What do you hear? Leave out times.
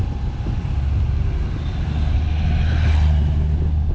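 City road traffic heard from a moving vehicle: a steady low rumble of engine, tyre and wind noise.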